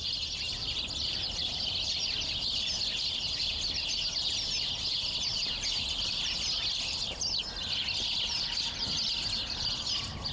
Überraschend viele Spatzen versammeln sich in Büschen und pflegen den geräuschvollen Austausch